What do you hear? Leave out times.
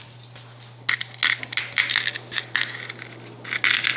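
Seasonings shaken from spice shakers onto a raw salmon fillet.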